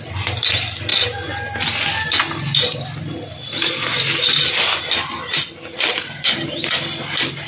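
A bolo knife chopping and slicing through grass and weeds at ground level: about a dozen short, sharp strikes at an uneven pace, coming faster in the second half.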